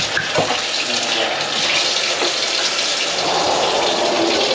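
Tap water running steadily from a kitchen faucet into a stainless steel sink and down the drain, with a couple of light knocks about half a second in.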